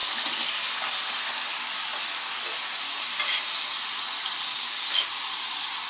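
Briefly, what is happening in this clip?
Semolina puris deep-frying in hot oil in a small kadai: a steady sizzle with scattered sharp pops and clicks as a perforated metal skimmer turns them.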